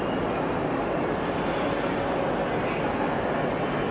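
WDM-3A diesel-electric locomotive's ALCO 16-cylinder engine running steadily as the locomotive moves slowly along the track.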